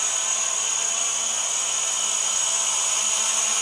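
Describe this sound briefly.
Small homebuilt quadcopter's electric motors and propellers buzzing with a high whine, growing louder as it approaches.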